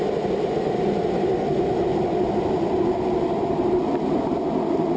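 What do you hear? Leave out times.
Rocket engine running from liftoff, heard from a camera on the rocket's own body.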